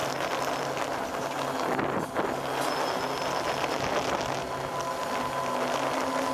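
A vehicle's engine and road noise, running steadily at low speed, with a faint constant hum and some wind on the microphone.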